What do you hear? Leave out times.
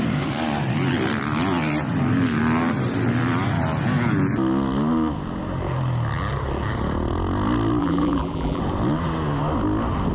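Motocross bike engine revving hard, its pitch rising and falling over and over with the throttle and gear changes, heard from a camera mounted on the bike, with wind noise.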